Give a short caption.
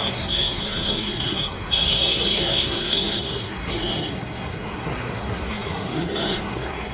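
Busy street traffic: auto-rickshaw, scooter and motorcycle engines running amid crowd chatter.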